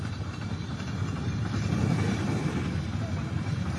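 Motorbike riding along: a steady low rumble with no let-up.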